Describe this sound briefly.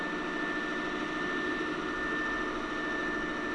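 Tipper truck's diesel engine running steadily as its hydraulic hoist raises the tray to dump a load of dirt, with a steady high whine over the engine note.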